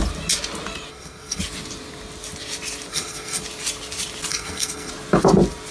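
Workbench handling of a vintage electric drill being dismantled: a screwdriver working at the handle's screws, with light clicks and small knocks, then a louder clunk of the drill's metal body being handled near the end.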